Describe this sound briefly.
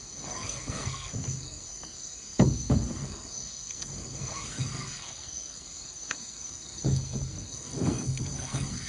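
Night insects, crickets among them, chirring steadily.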